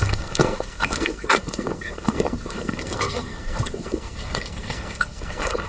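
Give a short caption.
Cattle chewing and munching feed: irregular crunching and chomping sounds.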